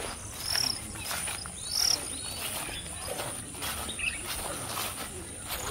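Outdoor ambience: a steady high-pitched insect drone, with a few short high chirps about one and two seconds in and a fainter one about four seconds in.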